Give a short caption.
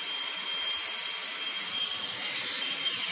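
A hose-fed plumbing torch burning steadily with a loud hiss and a thin, steady high whistle as it heats a copper fitting for soldering.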